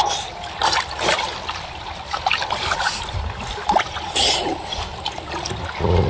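Water splashing and lapping at the surface as seals swim and surface close by, in an irregular patter of small splashes. A single sharp splash or knock stands out about four seconds in.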